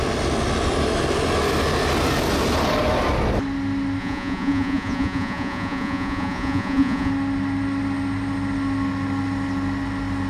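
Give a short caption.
Farm machinery at work during a silage harvest. A tractor drives up first, and its engine noise rises as it nears.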